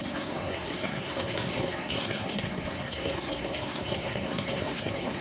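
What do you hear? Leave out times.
Water running and splashing steadily in an aquarium setup, with no breaks.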